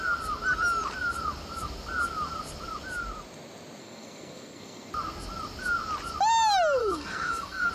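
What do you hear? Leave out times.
Animal calls.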